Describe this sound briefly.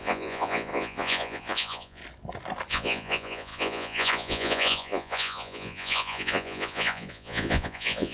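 Close-miked eating sounds: wet chewing and slurping of thick cream pasta, with bites of pizza. A dense run of sharp wet clicks and smacks.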